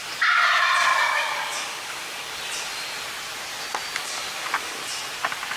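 A wild turkey gobbler gobbling once: a loud rolling gobble about half a second in that lasts about a second and a half and fades away, followed a few seconds later by a few faint ticks.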